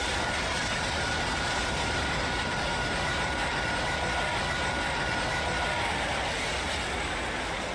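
A loud, steady roaring noise with a deep rumble, fading a little near the end.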